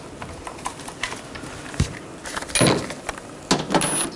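Small handling clicks as a bolt is started by hand, then a sharp clack about three seconds in. Near the end a cordless power driver starts in short trigger bursts with a high whine as it runs the bolt into the bumper cover.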